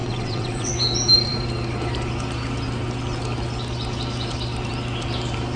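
Small electric motor of a miniature model concrete mixer running with a steady low hum as its drum turns the wet cement mix. A few short bird chirps come about half a second in.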